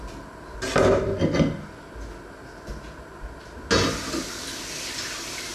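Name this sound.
kitchen tap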